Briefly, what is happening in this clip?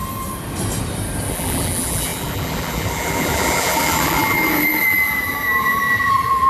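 Double-stack intermodal freight train's container well cars rolling past close by: a steady rumble of wheels on rail, with many brief high squeals from the wheels at shifting pitches throughout.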